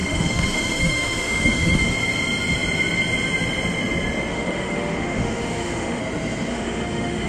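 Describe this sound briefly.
Electric commuter train pulling away from a standstill at the platform: its motors whine in steady high tones and slowly rising tones as it gathers speed, over a low rumble.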